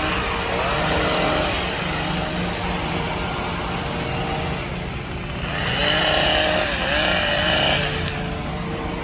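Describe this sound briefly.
Bucket truck engine running steadily.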